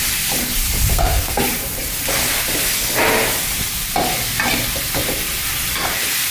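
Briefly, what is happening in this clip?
Chicken pieces and lemongrass sizzling in a steel wok as a metal spatula scrapes and turns them: a steady frying hiss with irregular scraping strokes. The raw chicken is being seared with fish sauce until the meat firms up.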